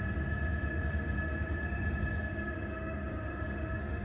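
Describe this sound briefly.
Helicopter running steadily.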